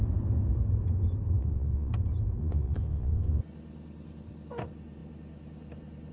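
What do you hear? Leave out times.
Inside a Lexus LC 500's cabin with the brake pedal being worked.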